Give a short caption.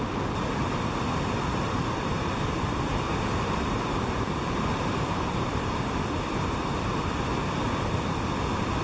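River rapids rushing steadily over rocks.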